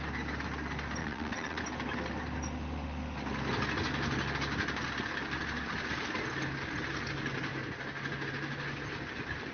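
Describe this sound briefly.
Mini crawler bulldozer's engine running steadily as it pushes dirt with its blade.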